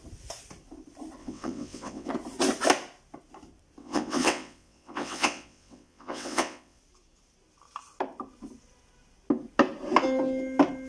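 Tiles of a sliding picture puzzle pushed by hand across the puzzle's tray: a series of short scraping slides with light knocks as the tiles butt against each other. About nine and a half seconds in, as the last tile goes into place, a steady hum starts.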